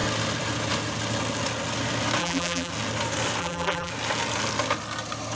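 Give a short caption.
John Deere tractor running steadily while its rear-mounted flail mulcher with roller shreds piled olive pruning branches.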